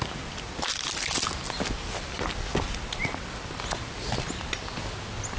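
Footsteps of people walking, with irregular clicks and knocks and a brief rustling crunch about half a second in.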